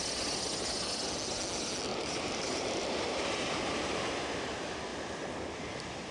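Ocean surf rushing on the shore with wind noise, a single surge that swells to its loudest in the middle and then eases off.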